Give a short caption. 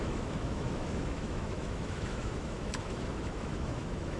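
Waves washing against the boulders of a rock breakwall, with wind rumbling on the microphone.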